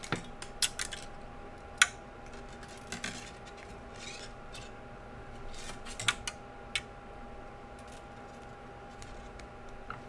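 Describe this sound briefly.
Sterling silver half-round wire being wrapped by hand around square wires: soft scraping swishes as the wire is drawn through and around, with scattered light metallic clicks.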